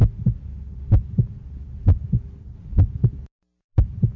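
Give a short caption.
Heartbeat soundtrack.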